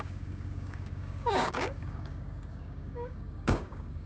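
Pickup truck engine idling low and steady. Over it come a couple of short squeaks and a drawn-out creak, then one sharp slam a little before the end, as of the truck's cab door being opened and shut.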